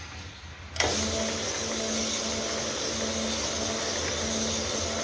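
Valve-seat polishing machine on an engine cylinder head starts up about half a second in and runs steadily, its motor humming with a grinding hiss as it polishes a valve seat.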